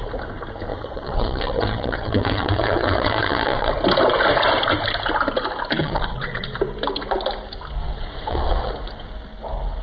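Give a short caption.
Water poured from a glass jar into a bathtub, trickling and splashing into the bathwater, with water sloshing in the tub as the bather moves.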